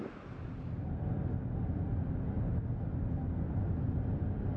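A car driving along a road, heard from inside the cabin: a steady low rumble of road and engine noise that builds over the first couple of seconds, then holds. It cuts in abruptly from a moment of beach wind at the very start.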